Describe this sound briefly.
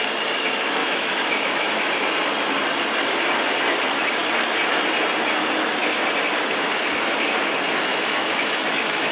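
A locomotive turntable carrying a class 50 steam locomotive turns with a steady mechanical rumble.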